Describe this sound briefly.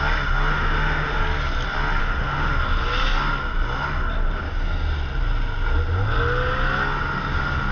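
Snowmobile engine heard from the rider's seat, its pitch rising and falling with the throttle, and a steady whine running alongside.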